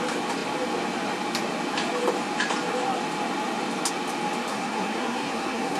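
A steady hum runs throughout, with a few light clicks and knocks as the scale-encrusted heating element of an electric water heater is worked out through its flange opening.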